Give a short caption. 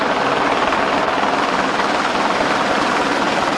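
Light helicopter's rotor and engine running steadily as it descends and lands on grass.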